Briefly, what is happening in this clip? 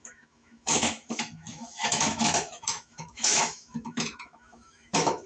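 Irregular clusters of metal clicks and rattles as a mud ring is fitted onto a square metal electrical box and screwed down with a screwdriver.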